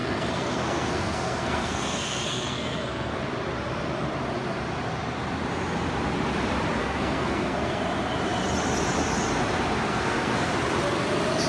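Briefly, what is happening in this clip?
Several go-karts running laps on an indoor track, the pitch of their motors rising and falling as they speed up and pass.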